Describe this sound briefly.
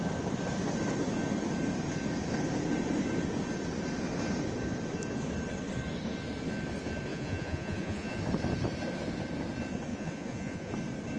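BNSF freight train's cars rolling past on the rails: a steady rumble of steel wheels with a thin, steady high tone over it.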